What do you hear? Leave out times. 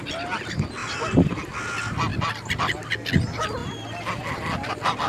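A group of greylag geese honking over and over, with many short calls overlapping.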